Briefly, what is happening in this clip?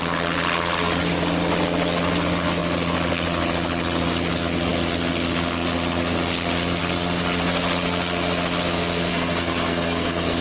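Bell 206 JetRanger helicopter flying in and setting down on a helipad, its rotor giving a steady, even beat.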